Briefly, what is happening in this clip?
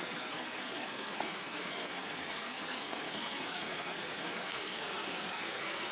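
Steady, unbroken high-pitched drone of insects in forest undergrowth, holding one pitch throughout, with a few faint scattered clicks.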